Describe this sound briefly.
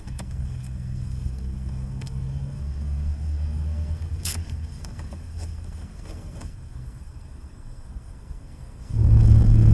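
Turbocharged Buick Regal T-Type V6 heard inside the cabin while driving.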